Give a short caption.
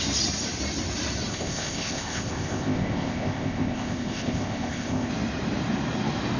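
Freight cars rolling past on a curve: a steady rumble and clatter of steel wheels on rail, with wheel flanges squealing against the curved rail. The train changes from tank cars to empty flatcars.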